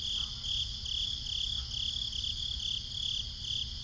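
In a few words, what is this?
cricket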